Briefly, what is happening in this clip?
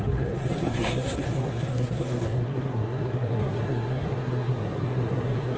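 Steady low motor hum.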